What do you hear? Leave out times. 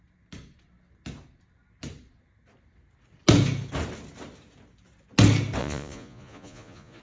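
Small basketballs striking a Pop-A-Shot arcade basketball game's backboard and rim.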